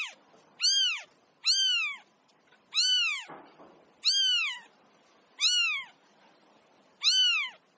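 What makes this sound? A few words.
kitten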